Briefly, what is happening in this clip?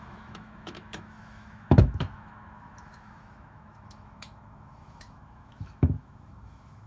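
Hand tools and plastic trim clicking and knocking against a car's trunk lid while the trim's pop clips and Torx screws are worked loose. About seven scattered knocks.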